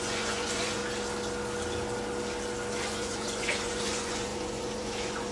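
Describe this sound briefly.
Pieces of lamb offal sizzling steadily as they fry slowly in a pan, over a steady hum, with a few light clicks.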